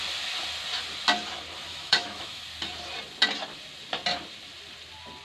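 Onion-and-spice masala frying in a metal kadhai while a metal ladle stirs it, sizzling steadily with several sharp scrapes and knocks of the ladle against the pan. The sizzle fades gradually as the masala is fried down with a little water.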